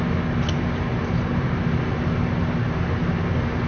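Steady roar of a commercial kitchen's ventilation and burners with a constant low hum, and a faint click about half a second in.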